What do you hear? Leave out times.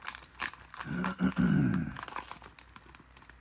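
A trading-card pack's foil wrapper crinkling and tearing as it is ripped open and the cards are slid out.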